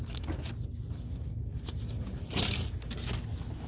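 Thin paper rustling as Bible pages are turned: a few soft swishes, the loudest about two and a half seconds in, over a low steady room hum.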